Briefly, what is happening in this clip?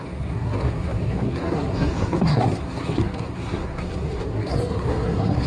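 Outboard motor running as a boat drives up onto a drive-on boat trailer, its pitch rising and falling a few times with the throttle.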